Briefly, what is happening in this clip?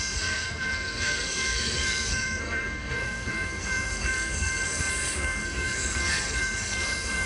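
A freight train's cars rolling steadily past a grade crossing, with a steady high wheel squeal.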